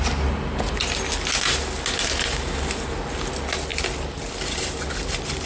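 Spice packet crinkling as tandoori masala powder is shaken out into a steel bowl, with scattered small clicks and crackles over a steady low hum.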